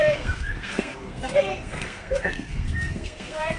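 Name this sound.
child voice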